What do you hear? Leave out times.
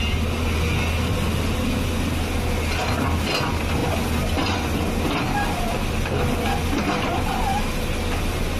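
Tata Hitachi EX215 hydraulic excavator running steadily under load with a low engine hum, while its steel bucket digs and scrapes through loose rock.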